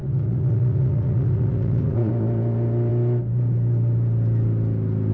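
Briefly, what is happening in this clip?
Honda Civic EG's SOHC VTEC engine and exhaust running loudly under way, heard from inside the cabin, with an exhaust note likened to a boxer engine.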